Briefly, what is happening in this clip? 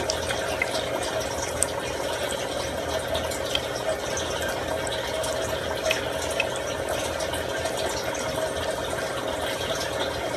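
Steady running of aquarium equipment: a low hum with a continuous watery hiss and scattered faint ticks, like a small pump or aeration bubbling in a fry tank.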